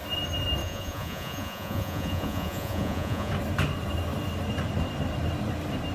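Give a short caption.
A 2011 Komatsu PC290LC-10 excavator's six-cylinder diesel engine running steadily, with scattered metallic clanks and thin high squeals from the machine.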